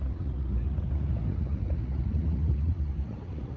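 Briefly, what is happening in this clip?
Car engine idling nearby, a steady low rumble.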